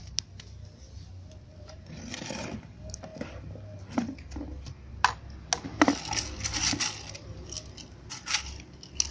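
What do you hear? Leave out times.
Cats crunching dry kibble in irregular bursts of crackly chewing.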